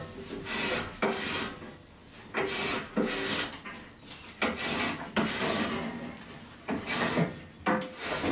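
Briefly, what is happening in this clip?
Steel Acrow props being wound up to take the weight of a steel beam.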